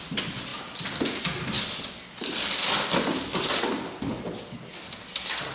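Brown paper backing being torn off the back of a wooden picture frame by hand, a run of uneven ripping and crackling strokes, loudest about halfway through.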